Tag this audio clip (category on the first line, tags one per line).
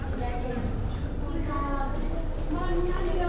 Soundscapes > Indoors
ambience
filed
interior
recording
train
underground